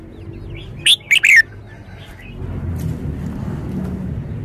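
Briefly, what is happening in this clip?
Caged red-whiskered bulbul singing.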